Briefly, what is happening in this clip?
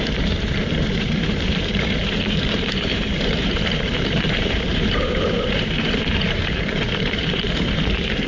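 Tyres crackling and crunching over a gravel forest track, with wind rushing on the microphone.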